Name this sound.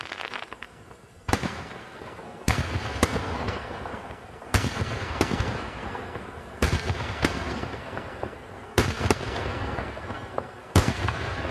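fireworks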